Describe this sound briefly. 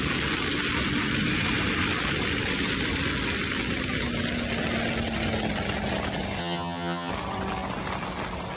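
Kawasaki ZX-14R inline-four sport bike at riding speed, heard from the rider's seat: steady wind rush over the microphone with the engine's hum underneath.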